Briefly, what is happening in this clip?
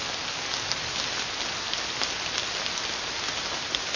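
Steady rain falling in a forest: an even hiss sprinkled with many separate sharp drop hits.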